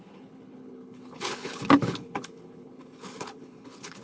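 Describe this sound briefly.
Stepper motors of a shop-built CNC router whining.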